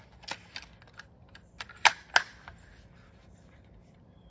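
A scatter of small mechanical clicks and clacks from a CYMA VSR-10 airsoft bolt-action rifle being handled and readied to shoot, with two sharper clacks close together about two seconds in.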